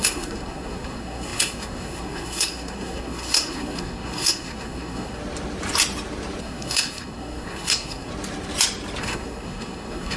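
Metal kitchen shears snipping through the plastic packaging of salmon fillets. Each close of the blades gives a sharp click, nine in all, about one a second.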